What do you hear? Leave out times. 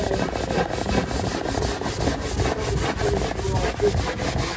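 Brush scrubbing back and forth across a wooden worktop in quick, steady strokes, buffing in a coat of wax.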